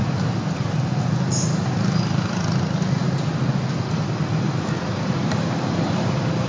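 Steady low background hum, with one short high-pitched squeak about a second in and fainter high chirps just after.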